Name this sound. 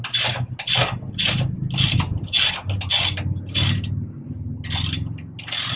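ratchet wrench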